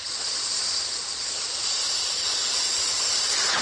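Compressed air hissing steadily from a hand-held nozzle on a hose, a stream of air blown across curved magazine pages; the hiss cuts off sharply near the end.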